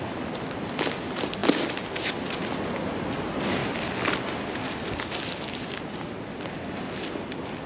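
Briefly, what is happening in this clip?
Newspaper wrapping being torn, crumpled and pulled off by hand: a steady rustle broken by frequent sharp crackles and tears.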